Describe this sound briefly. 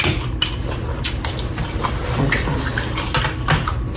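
Irregular small clicks and smacks of someone eating close to the microphone: chewing, with a knife and fork against a plate.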